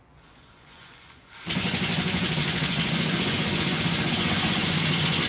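Cordless drill driving a fastener through a metal track bracket into the wall. It starts about one and a half seconds in, runs steadily at one speed for nearly four seconds, and stops suddenly near the end.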